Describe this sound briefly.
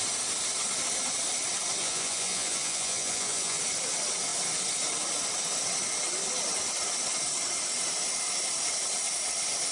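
Multiplaz 3500 steam-plasma torch running with a steady, even high hiss while its arc welds metal.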